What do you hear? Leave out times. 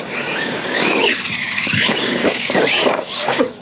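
R/C monster truck's motor whining up and down in pitch as it is driven hard across dirt.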